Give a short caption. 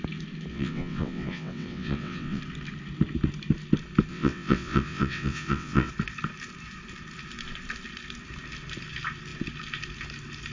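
Underwater ambience picked up by the camera: a steady crackling hiss like that of snapping shrimp on a reef.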